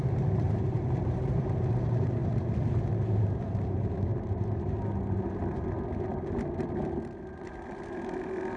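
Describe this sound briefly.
Motorbike engine running at a steady cruising speed, with wind rumble on the microphone.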